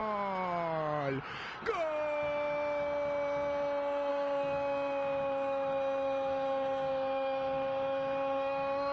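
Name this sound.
commentator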